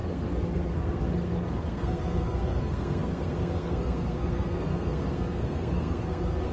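Steady low rumble of background noise with a faint, even machine-like hum running through it.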